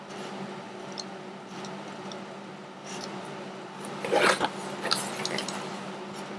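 Hot soldering-iron tip dotting the polymer grip of an airsoft Glock frame: faint scattered ticks and soft scratching over a steady low hum. About four seconds in there is a louder rustle and scrape as the plastic frame is shifted on the work mat.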